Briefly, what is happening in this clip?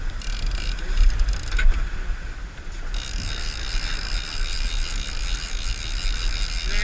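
A boat running through chop: wind buffets the microphone in gusts and water rushes along the hull, over the steady whine of twin outboard motors.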